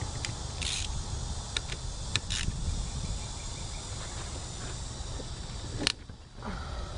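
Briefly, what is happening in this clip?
Hand ratchet loosening the rocker-arm assembly bolts on a Honda F22B1 VTEC cylinder head, with scattered sharp clicks of the ratchet and metal parts over a low steady rumble.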